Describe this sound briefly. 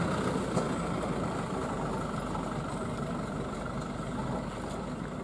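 Hino light box truck's diesel engine and tyres passing close and driving away up the road, the sound fading steadily as it goes.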